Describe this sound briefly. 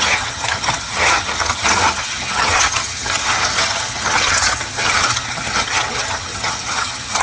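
Clams in their shells sizzling in chili-paste and soy sauce in a saucepan, stirred so that the shells and spoon clatter against each other and the pot in irregular clicks.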